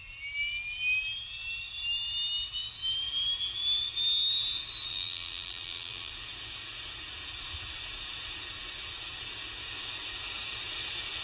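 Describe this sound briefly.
Leonardo AW139's PT6C-67C turboshaft engine starting.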